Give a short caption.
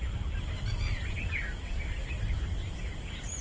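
Woodland ambience: scattered short bird chirps and calls over a steady low rumble and a thin, steady high tone.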